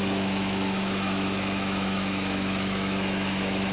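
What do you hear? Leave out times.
John Deere 14SE walk-behind mower engine running fast.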